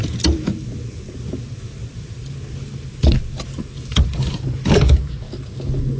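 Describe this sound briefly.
Hands fitting a replacement brake light switch into the brake pedal bracket under a car's dashboard: irregular plastic and metal clicks, taps and knocks. A steady low hum runs underneath.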